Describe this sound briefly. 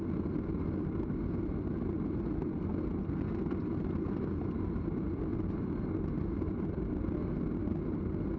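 Jet airliner taxiing, heard inside the cabin: the engines make a steady, low rumble at taxi power.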